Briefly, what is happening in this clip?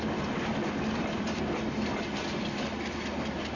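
Bangladesh Railway passenger coaches of the Sundarban Express rolling past close by, their wheels clattering steadily over the rail joints in quick clicks and knocks over a steady low hum.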